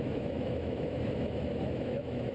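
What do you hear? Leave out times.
Steady air rush and engine drone inside a glider's cockpit while it is towed into a climb behind a propeller-driven tow plane. The sound stays even, with no breaks.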